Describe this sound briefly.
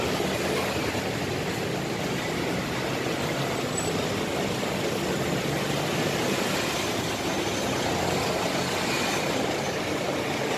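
Steady city road traffic: cars, buses and motorbikes passing on a busy street, a constant rumble with no sharp events.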